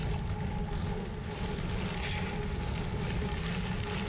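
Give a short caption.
Gravel bike rolling over a rough, rocky two-track: tyres crunching on gravel and stones, the bike rattling and knocking over bumps, with a steady hum and wind rumbling on the microphone.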